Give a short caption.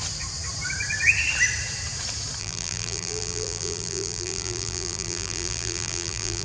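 Outdoor forest ambience: a steady, high chorus of insects over a low rumble, with a few scattered sharp clicks.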